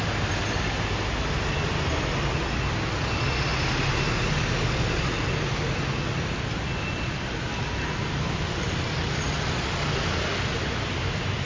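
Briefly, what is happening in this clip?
Street traffic heard from the open top deck of a moving double-decker bus: a steady low rumble of engines and road noise.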